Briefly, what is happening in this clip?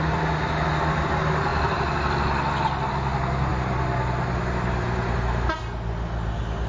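Diesel engine of a flatbed truck hauling a road roller, running steadily under heavy load on a climb.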